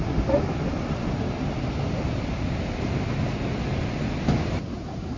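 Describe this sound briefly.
Mountain river whitewater rushing over rapids through a narrow rock gorge, a steady, even rush of water.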